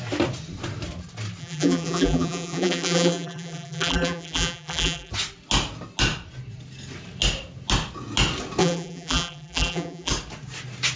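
A hand hammer striking a concrete block: a run of sharp, ringing knocks, one or two a second, starting about three and a half seconds in.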